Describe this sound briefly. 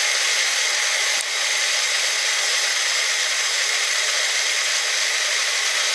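Black & Decker 20V Max Matrix cordless drill (BDCDMT120) running with no load, its motor and chuck spinning in a steady whine.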